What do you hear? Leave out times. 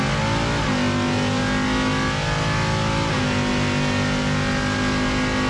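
700-horsepower Chevrolet C10 drag truck's engine running hard through a drag-strip pass, heard from inside the cab. Its pitch shifts in steps several times.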